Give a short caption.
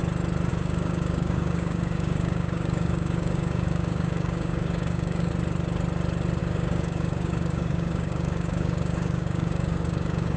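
Engine of a motorized river boat, heard from on board, running steadily under way.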